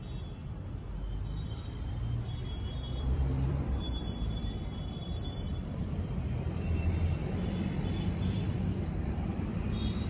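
Busy street traffic: the engines of motorbikes, auto-rickshaws and buses running past in a steady rumble that grows louder about three seconds in, with short high tones coming and going.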